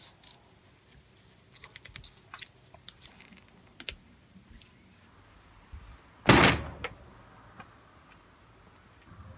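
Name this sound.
axe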